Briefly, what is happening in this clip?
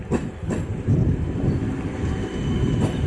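ŁKA electric multiple unit rolling into the platform past the microphone, a low rumble with a few sharp clicks of the wheels over rail joints. Wind buffets the microphone throughout.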